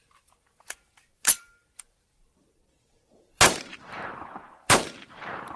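CMMG Guard 9mm carbine firing two shots of 9mm +P about a second and a quarter apart, each trailing off in a long echo. A sharp click comes earlier, about a second in.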